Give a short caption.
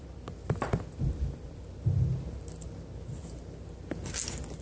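Handling sounds of stringing beads by hand: scattered light clicks and taps of glass and metal beads knocking together on a braiding cord.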